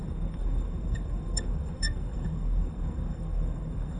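Marker writing on a glass lightboard: a few faint, short squeaks and ticks between about one and two seconds in, over a low, steady room hum.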